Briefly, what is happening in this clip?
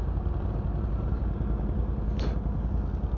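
A Can-Am ATV's V-twin engine running steadily while being ridden.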